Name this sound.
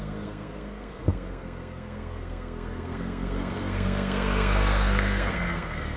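motor vehicle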